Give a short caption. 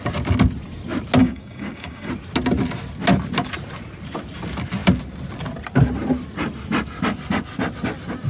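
Honeybees buzzing around an opened hive, with scattered knocks and scrapes of a metal hive tool and wooden frames against the hive box.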